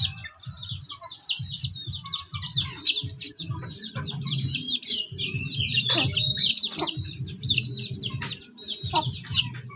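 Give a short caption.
A flock of free-ranging chickens: constant rapid, high-pitched chirping with occasional clucks and calls. A choppy low rumble runs underneath.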